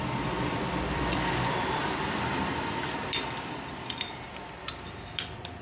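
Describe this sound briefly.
Scattered metal clicks and clinks as a clutch-holding tool is fitted onto the clutch assembly of a Hero HF Deluxe engine, to hold it while the centre nut is tightened.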